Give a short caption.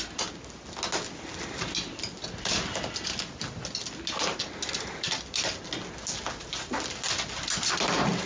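Stiff plastic Mylar comic bags and their packaging being handled.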